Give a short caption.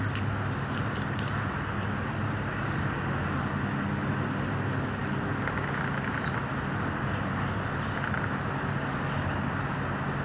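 Outdoor ambience.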